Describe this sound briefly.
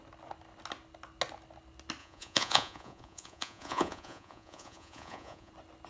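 Scattered sharp snips and clicks as the ties holding toy parts in a cardboard packaging tray are cut, with light handling of cardboard and plastic.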